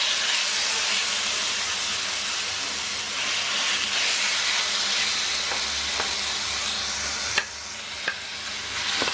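Marinated chicken pieces sizzling in hot oil in a nonstick frying pan, the sizzle starting suddenly as they go in and holding steady while they are stirred with a spatula. A couple of sharp clicks from the spatula against the pan come about two-thirds of the way through.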